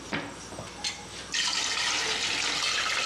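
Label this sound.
pouring water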